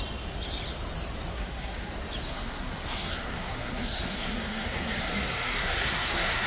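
Steady hum of road traffic, growing a little louder near the end, with a few short high chirps in the first half.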